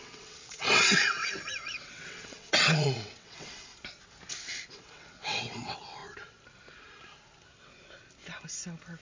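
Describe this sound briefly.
Hushed, breathy whispering in short bursts, with a few brief low voiced murmurs between quieter pauses.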